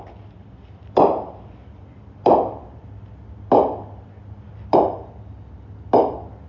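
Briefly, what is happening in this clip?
Two bowling balls hanging on wire ropes knocking together again and again as they swing back and forth.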